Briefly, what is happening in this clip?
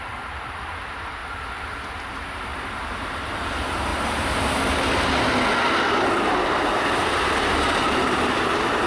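An RTB Cargo diesel locomotive hauling a string of yellow track-maintenance machines approaches and passes.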